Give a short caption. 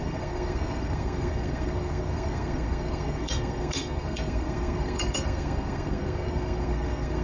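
A metal spoon clinking against a bowl and serving dish as sliced strawberries are spooned over cake.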